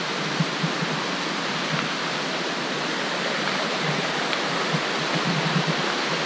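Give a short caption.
Steady rushing of water from a rainforest creek or waterfall, an even hiss with a few faint ticks now and then.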